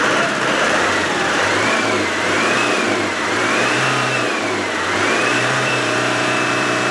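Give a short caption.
Land Rover Defender 110 diesel engine, freshly rebuilt, revved by hand. It is blipped up and down several times.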